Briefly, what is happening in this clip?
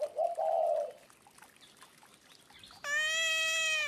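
A cat meowing.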